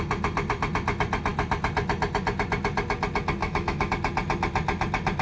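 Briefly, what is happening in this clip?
Hydraulic rock breaker on a Tata Hitachi excavator hammering rock with rapid, steady blows, over the excavator's diesel engine running.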